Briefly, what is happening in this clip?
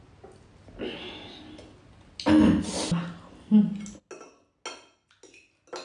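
Fork and spoon clicking and scraping against a ceramic plate of noodles: a string of separate sharp clicks, several with a short ring.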